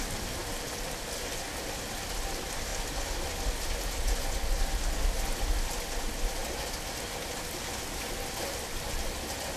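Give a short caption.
Steady rain falling, with two long rolls of thunder.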